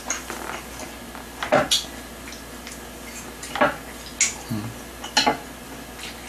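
Wooden chopsticks tapping and clicking against dishes as food is picked up: about half a dozen separate sharp taps, the loudest about a second in.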